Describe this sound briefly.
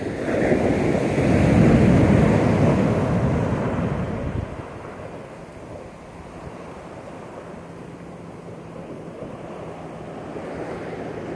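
Ocean surf breaking and washing up a sandy beach.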